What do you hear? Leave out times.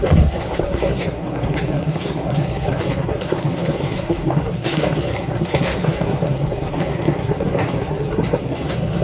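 Large stockpot of noodle water boiling steadily on the stove.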